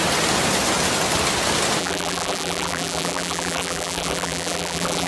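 Steady rain falling, an even hiss, starting to fade out at the very end.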